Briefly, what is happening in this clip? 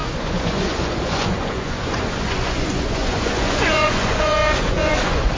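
Wind and water rushing past TP52 racing yachts as they sail through choppy seas.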